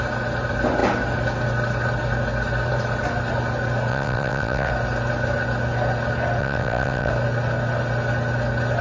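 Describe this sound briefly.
Consul CWE13AB 13 kg top-load washing machine running with its basket turning fast.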